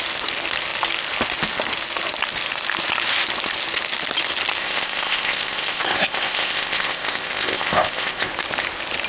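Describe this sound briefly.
Food sizzling in a frying pan on a wood-fired Firebox stove, with short clicks and scrapes of a spatula stirring it in the pan.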